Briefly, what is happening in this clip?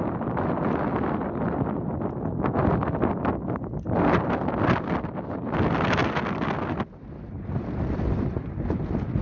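Gusting wind buffeting the microphone, rising and falling.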